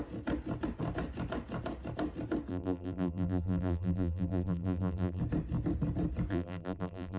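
Bow drill worked fast and hard: a mule fat spindle spun by the bow grinds into a pinyon pine fireboard, a rapid rhythmic wooden rubbing that rises and falls with each back-and-forth stroke of the bow. The spindle is being pushed for friction to build a coal.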